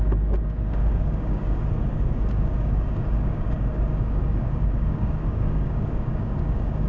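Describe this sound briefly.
Robin DR400 light aircraft's piston engine running steadily at low power with the propeller turning, heard from inside the cockpit, as the plane rolls along the runway after landing.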